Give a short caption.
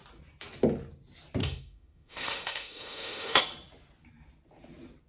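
Irregular knocks, clinks and thunks of a metal wall bracket and hand tools being handled against a wall.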